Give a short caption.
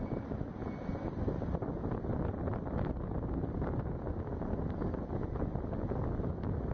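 Alugen 6K-I ST evaporative air cooler's fan blowing steadily, its airflow rushing over the microphone as an even, unbroken wind noise.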